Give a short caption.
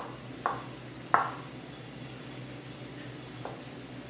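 Kitchen knife dicing hard-boiled eggs on a plastic cutting board: irregular knocks of the blade striking the board, some in quick runs of four or five, over a steady low hum.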